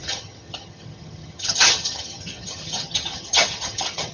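Rustling and crinkling of a clear plastic packet being handled and opened, with a sharp crackle just before two seconds in and another a little after three and a half seconds.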